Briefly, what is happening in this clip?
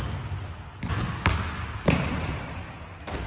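A basketball being dribbled and bouncing on a hardwood gym floor, with repeated sharp thuds that ring briefly in the hall.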